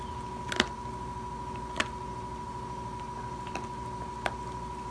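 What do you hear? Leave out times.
A dog gnawing raw venison ribs.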